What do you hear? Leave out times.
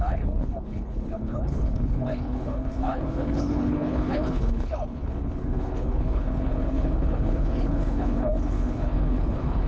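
BMW rally car's engine heard from inside the cabin at full stage pace, its pitch repeatedly climbing under acceleration and falling back at gear changes and lifts, over a steady low rumble.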